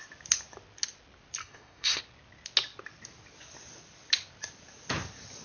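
Irregular small clicks and taps of toys being handled close to the microphone, with a couple of short brushing rubs.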